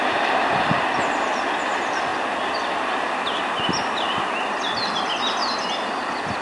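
Freight train of covered hopper wagons rolling away on the rails: a steady rumble of wheels on track, slowly fading, with a few faint knocks. Small birds chirp over it from about half a second in.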